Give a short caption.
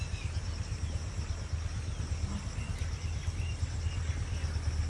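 Outdoor ambience: a steady low rumble under a steady high-pitched insect hum.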